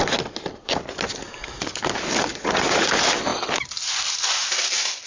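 6-mil polyethylene moisture-barrier sheeting crinkling and crackling as it is handled and slit with a utility knife. About three and a half seconds in this gives way to a steady hiss.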